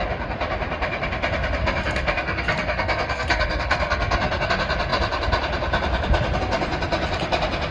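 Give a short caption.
Steam locomotive 3801, an NSW 38 class 4-6-2, approaching along the rails and growing steadily louder as it draws level.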